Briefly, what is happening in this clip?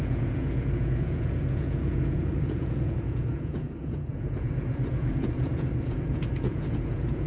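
Diesel truck running at road speed, heard from inside the cab: a steady low engine and road rumble.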